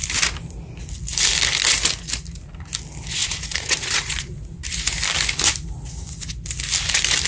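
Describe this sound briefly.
Thin Bible pages being turned by hand, one after another: a run of irregular papery swishes and crinkles.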